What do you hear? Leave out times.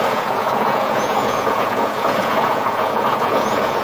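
Liquid running from a bucket's tap through a plastic tube into a closed plastic canister, splashing and trickling steadily inside it.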